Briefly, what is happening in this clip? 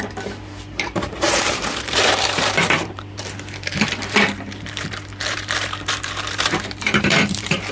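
Plastic packaging bag crinkling and rustling in irregular bursts as it is handled and cut open with scissors, with a few sharp knocks of hard plastic filter parts.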